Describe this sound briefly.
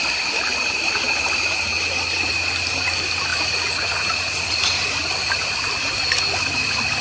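Shallow, pebbly stream water trickling steadily.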